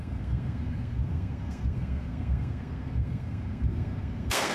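A steady low rumble, then, about four and a half seconds in, a single loud rifle shot from an 1873 Sharps single-shot rifle, echoing off the concrete walls of the indoor range.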